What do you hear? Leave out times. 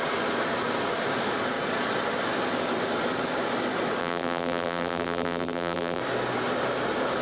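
Light aircraft's engine and propeller running steadily at cruise, heard from inside the cockpit as a loud, even drone with no change in pitch.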